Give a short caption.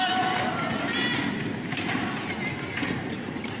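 Badminton rally: a few sharp racket-on-shuttlecock hits over the steady murmur of an arena crowd.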